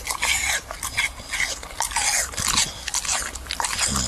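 A dog chewing chunks of raw apple, crunching them repeatedly at an irregular pace.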